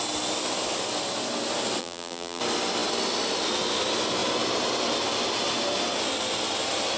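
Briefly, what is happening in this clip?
Parrot AR.Drone 2.0 quadcopter flying, its four small electric motors and propellers giving a steady high whine over a rushing hiss.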